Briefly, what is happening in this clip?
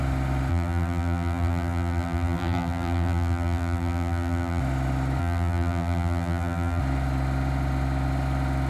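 2021 Yanmar SA24 compact tractor's diesel engine running steadily at idle.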